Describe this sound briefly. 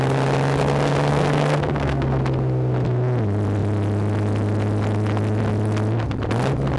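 Jaguar E-Type's exhaust at the tailpipes while driving. The engine note climbs under acceleration and drops sharply at several gear changes, with steady cruising stretches between, and wind rushes over the microphone. The owner says the carburettors still need tuning.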